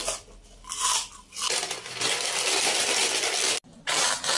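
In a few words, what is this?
chewing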